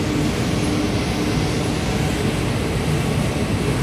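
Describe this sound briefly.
Steady mechanical rumble and hiss at an even level, with a faint steady hum.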